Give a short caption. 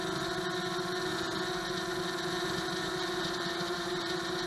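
Vortex 250 FPV racing quadcopter's brushless motors and propellers whining in flight, heard from on board.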